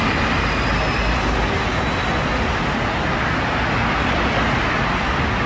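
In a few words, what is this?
monorail train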